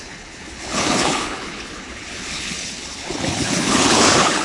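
Small waves washing in over a shingle beach at the water's edge, surging twice: once about a second in and again, louder, near the end.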